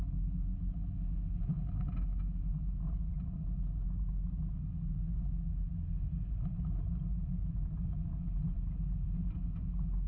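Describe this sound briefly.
Volkswagen Golf Mk2 driving off-road, its engine and drivetrain giving a steady low rumble.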